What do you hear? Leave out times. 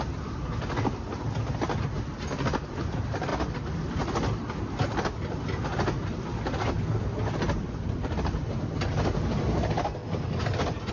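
Narrow-gauge steam-hauled passenger train running along the line: a steady rumble from the carriage with frequent sharp clicks of the wheels over the rail joints.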